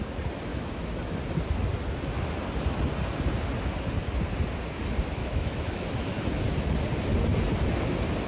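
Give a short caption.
Surf washing onto a sandy beach, with wind buffeting the microphone.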